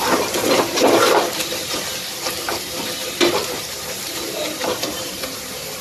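Wooden spatula stirring and scraping a frying onion and spice masala in a pressure cooker pot, the mixture sizzling softly on medium heat. Irregular scrapes, with a sharper knock of the spatula against the pot about three and a half seconds in.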